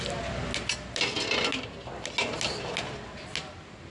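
A metal spoon clicking against a bowl as it cuts through and turns diced avocado: about a dozen sharp, irregular clicks.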